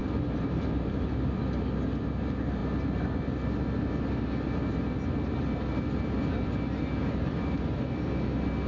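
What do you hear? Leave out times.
Airbus A319-111 jet engines at climb power just after takeoff, heard inside the cabin: a steady, even roar with thin, unchanging whines above it.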